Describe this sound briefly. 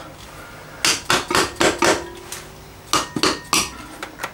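Cordless drill-driver running in repeated short bursts as it drives screws through a slotted metal wall rail.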